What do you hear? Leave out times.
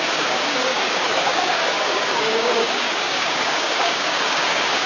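Steady rush of running water in a polar bear pool, with faint onlookers' voices.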